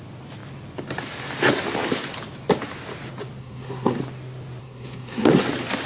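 Handling noise from Air Jordan 1 sneakers being moved about on their cardboard shoebox: scattered soft knocks and rustles, with one sharp knock about five seconds in that is the loudest.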